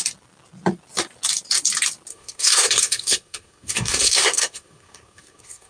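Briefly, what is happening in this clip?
Foil wrappers of Bowman baseball card packs crinkling and tearing as they are ripped open by hand, in irregular bursts of rustling with short quiet gaps between.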